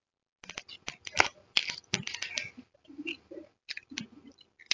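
Close-up chewing of lechon manok (Filipino spit-roasted chicken), a dense run of sharp, clicky crunches and wet mouth sounds that starts about half a second in.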